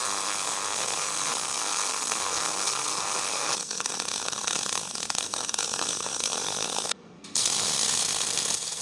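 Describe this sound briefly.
MIG welding on steel body mounts: a few short tack-weld bursts.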